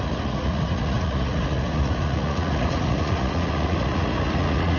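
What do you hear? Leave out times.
Maxxi Bimo Evo Xtreme rice combine harvester working under load, its engine and threshing machinery making a steady, loud drone.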